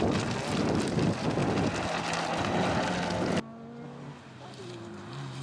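Fiat Cinquecento rally car driven hard on gravel: a loud rush of engine and tyres on loose stones. About three and a half seconds in it cuts off abruptly to a quieter engine note from a car further off, its pitch rising and falling as it revs.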